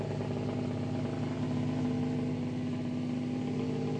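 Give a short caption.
A race-prepared underbone motorcycle's engine running steadily at a held idle, with only slight changes in speed.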